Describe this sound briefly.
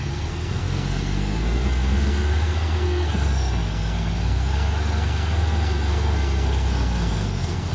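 Diesel engine of a small earthmoving machine working under load, its pitch rising and falling again and again as the throttle opens and eases off.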